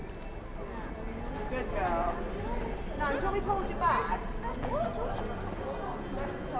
A real time wander through the cavernous interior of a modern covered shopping centre. This place is never really busy and individual sounds are easily recognised and the ambient sounds change rapidly. Recoded with a MixPre 3 and 2 x Bayer Lavaliers